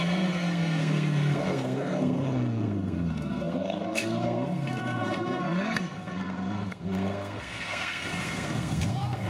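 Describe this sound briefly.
Rally car engines at full throttle on a stage, the pitch climbing and dropping again and again through gear changes and lifts as a car comes up to the corner and passes.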